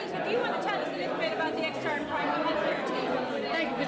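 Many voices talking over one another in a large room: crowd chatter.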